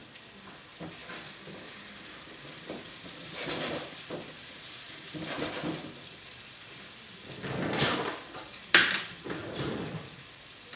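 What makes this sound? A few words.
whisk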